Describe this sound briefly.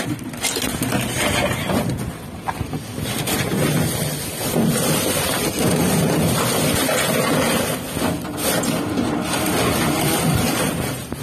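Dry straw rustling and crackling in a rabbit's nest box as a pregnant doe shifts and noses about in her nesting straw, with irregular small taps.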